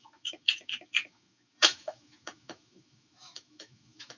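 About a dozen faint, short clicks at irregular intervals, the loudest a little under two seconds in.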